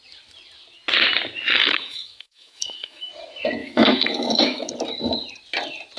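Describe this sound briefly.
Small birds chirping in the background while a vehicle door is handled and opened.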